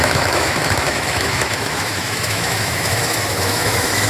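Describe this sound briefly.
Electric model train running on a layout: a model Class 47 locomotive's motor whirs while it and its coaches rattle over the track, swelling louder several times as the train passes close.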